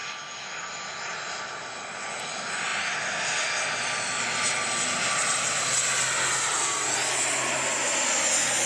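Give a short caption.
ATR 72-600 turboprops going around at climb power, flying low overhead after missing an approach because the crews could not see the runway.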